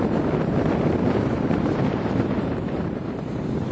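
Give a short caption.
Wind buffeting the microphone over a Chevy S10 pickup's engine and tyres churning through snow and slush. It is a steady, rough rushing with no distinct revs or knocks.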